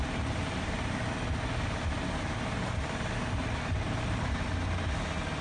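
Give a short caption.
A steady low mechanical hum of background machinery, with a few faint knocks of handling.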